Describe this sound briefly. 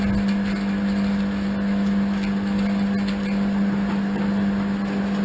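A small electric motor running steadily.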